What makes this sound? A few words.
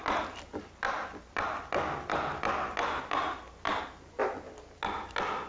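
mallet and gouge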